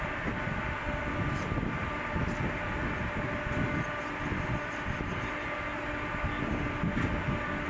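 Steady low rumble and hum of a ship's onboard machinery.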